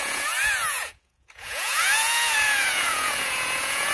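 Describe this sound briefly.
Cordless brushless chainsaws cutting through a white birch log. First the Makita 10-inch top-handle chainsaw runs in a series of short trigger bursts, its whine dipping and recovering as the chain bites.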